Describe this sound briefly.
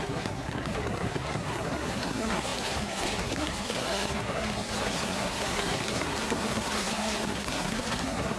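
DJI Phantom 2 quadcopter's motors and propellers droning steadily, heard from the on-board GoPro, with the pitch wavering a little as the motors adjust. Wind buffets the microphone throughout.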